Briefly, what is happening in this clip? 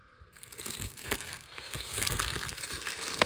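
Plastic bubble-wrap packaging crinkling and rustling as a part is unwrapped by hand, with a few sharp knocks from handling.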